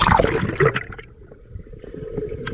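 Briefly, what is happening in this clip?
Water and bubbles heard underwater through a camera's waterproof housing.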